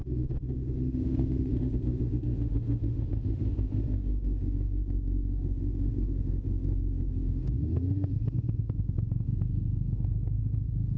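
Kawasaki ZRX400 inline-four engine running steadily while riding, with frequent short crackles over it; the engine note briefly shifts about eight seconds in.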